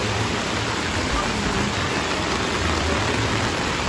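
Heavy rain falling steadily on a flooded street and on an umbrella overhead: an even, unbroken hiss.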